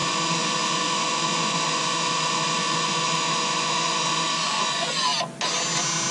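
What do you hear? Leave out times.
Electric parking brake motors (V282/V283) on the rear brake calipers whining as they drive the caliper pistons closed after a pad change.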